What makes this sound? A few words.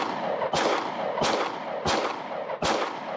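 pistol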